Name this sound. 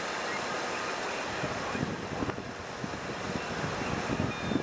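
wind noise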